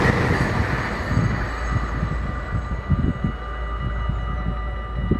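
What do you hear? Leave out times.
Dutch level-crossing bells ringing steadily.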